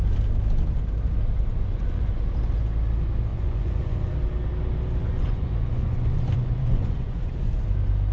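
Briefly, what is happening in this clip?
Scania truck's diesel engine running under way, heard inside the cab: a low drone whose pitch shifts a few times as the truck changes speed, with road noise over it.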